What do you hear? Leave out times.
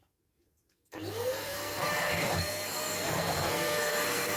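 A few small knocks.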